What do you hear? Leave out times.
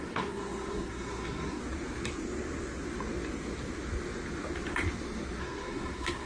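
A hex driver turning a small screw out beside the motor of a 1/10 RC monster truck: scattered light metal ticks and clicks, irregularly spaced, over a faint steady low hum.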